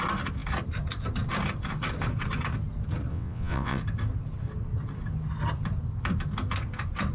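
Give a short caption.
Irregular clicks, taps and light metallic knocks from hands working tools and fittings on a Volkswagen Beetle's clutch cable at the transaxle.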